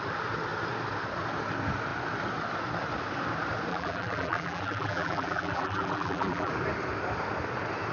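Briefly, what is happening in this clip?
Small waterfall pouring over a masonry dam wall and splashing onto the rocks below: a steady rush of falling water.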